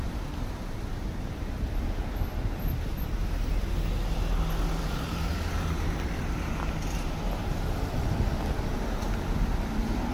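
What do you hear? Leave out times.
City street traffic: cars and other motor vehicles running past in a steady wash of road noise.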